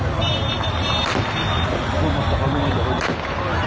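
Two sharp bangs, about two seconds apart, over the steady din of a crowded street with voices and vehicles.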